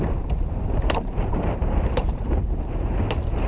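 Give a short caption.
Strong wind buffeting the microphone over choppy sea.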